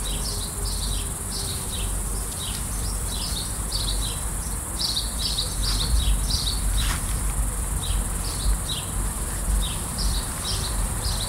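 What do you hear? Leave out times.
Outdoor summer ambience: insects trilling steadily at a high pitch, with birds chirping in many short, falling notes throughout.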